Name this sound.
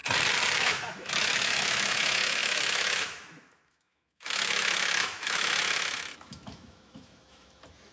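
air hammer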